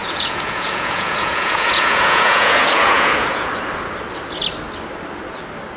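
A vehicle passes by, its noise swelling to a peak about halfway through and then fading away, while small birds chirp.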